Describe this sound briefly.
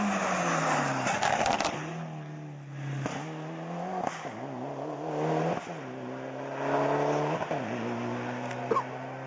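Rally car passing at speed. Its engine note falls as it slows for the corner.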